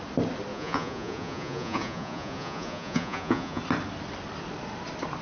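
Metal spoon stirring a dry mix of gram flour, rice flour and ground spices in a ceramic bowl, with irregular light clinks and taps of the spoon against the bowl.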